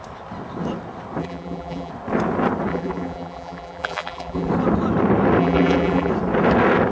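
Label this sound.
wind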